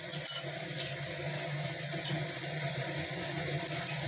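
Oil sizzling in the pan around a frying rava dosa, over a steady low hum, with a few light clicks near the start and about two seconds in.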